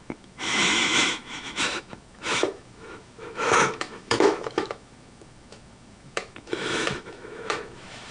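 A young man breathing heavily and sniffing, in a series of short ragged breaths, with a sharp catching breath about four and a half seconds in.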